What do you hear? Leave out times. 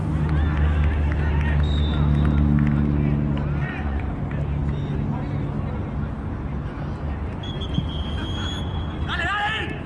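Players shouting to each other during an amateur eight-a-side football match, over a background of crowd chatter and a low steady hum.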